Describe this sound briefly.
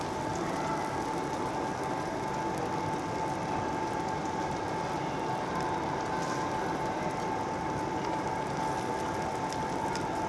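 Pork belly sizzling and crackling steadily on a hot tabletop Korean barbecue grill, a dense continuous spatter of fine pops, with a steady high hum running underneath.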